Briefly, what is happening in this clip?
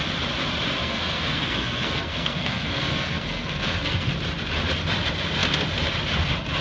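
Heavy wind-driven rain pelting a vehicle's glass and body, heard from inside the cabin. A steady rush of rain and wind with a low rumble, dotted with sharp taps of drops striking the glass.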